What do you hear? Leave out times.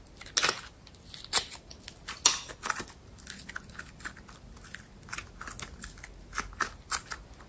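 Thin clear plastic container crackling and clicking as it is flexed and soft clay is pulled out of it: irregular sharp crackles and clicks.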